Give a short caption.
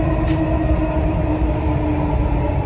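Dubai Metro train running at speed, heard from inside the carriage: a steady low rumble with a steady multi-tone whine over it.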